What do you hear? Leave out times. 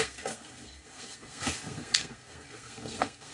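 Cardboard box being handled and opened: flaps and packing material rustling, with scattered knocks and taps.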